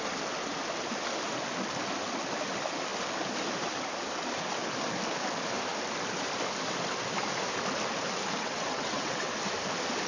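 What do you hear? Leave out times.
Shallow river rushing over a stony riffle: a loud, steady hiss of running water that does not change.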